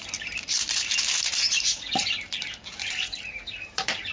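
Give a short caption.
Plastic candy wrappers crinkling and rustling as they are handled and opened, with irregular crackles and sharp clicks throughout.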